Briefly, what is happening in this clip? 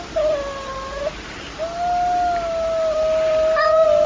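Cat yowling in a face-off with another cat: long, drawn-out, slightly wavering yowls, three or four in a row with short gaps.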